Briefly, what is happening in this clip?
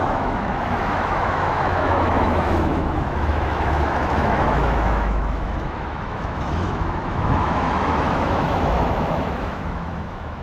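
Road traffic: several cars passing one after another on the street, each a swell of tyre and engine noise that rises and fades.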